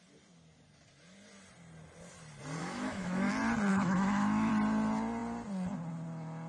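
Rally car passing on a snow stage: its engine grows louder on the approach, peaks about halfway through with the revs rising and falling, drops suddenly, then fades as the car drives away.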